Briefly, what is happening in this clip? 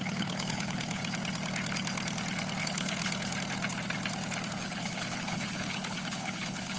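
An old tractor engine running steadily as it pulls a grain binder, the sound slowly fading as the rig moves away.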